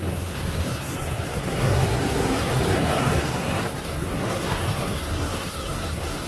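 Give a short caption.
Oxy-fuel gas torch flame hissing steadily as it heats the steel of a scrollwork gate.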